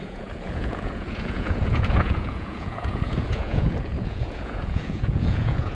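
Mountain bike rolling fast down a dirt singletrack, with its tyres crunching on the trail and the bike rattling over bumps, and wind buffeting the microphone in a heavy low rumble.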